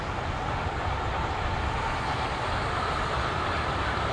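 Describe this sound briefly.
LMS Jubilee class three-cylinder 4-6-0 steam locomotive hauling a train of coaches, approaching and passing, growing steadily louder.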